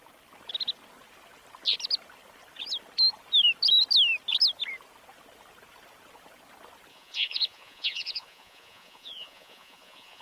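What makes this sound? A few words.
snow bunting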